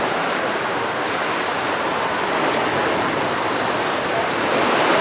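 Ocean surf washing onto the beach: a steady rush of water that swells a little near the end.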